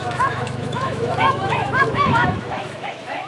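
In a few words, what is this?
voices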